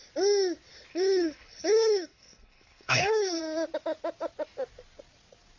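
Baby laughing: three short squealing laughs that rise and fall in pitch, about half a second apart. About three seconds in comes a longer squeal that breaks into a quick run of short giggles, which fade out before the end.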